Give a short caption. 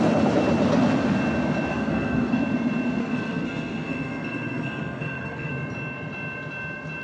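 Freight train of autorack cars rolling past, its wheels rumbling and clattering on the rails with squealing tones over the top.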